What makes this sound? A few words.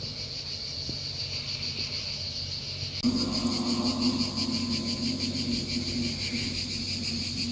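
insects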